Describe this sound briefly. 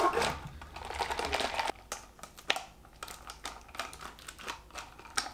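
Kitchen handling sounds.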